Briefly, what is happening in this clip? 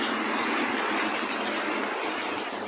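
Steady hiss of motorway traffic, with faint rustling of footsteps through grass and brush.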